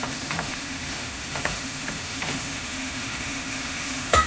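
Chicken, potatoes and carrots sizzling and simmering in sauce in a nonstick frying pan, stirred with a wooden spatula that scrapes and taps the pan with small clicks. A steady low hum runs underneath, and a sharp knock comes a little after four seconds in.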